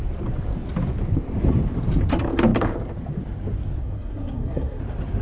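A small fishing boat's engine running low and steady, with wind on the microphone and water against the hull; a brief louder sound stands out about two seconds in.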